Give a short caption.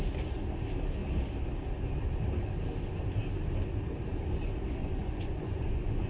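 Moving passenger train heard from inside the carriage: a steady low rumble of the wheels and coach running along the track.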